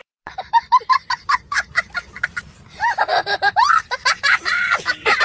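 A young child laughing hard in quick, high-pitched bursts, with longer rising squeals of laughter about three seconds in.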